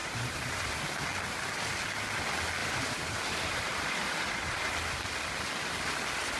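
Steady rushing hiss of skis sliding over packed snow as the skier carrying the camera glides downhill, mixed with wind on the microphone.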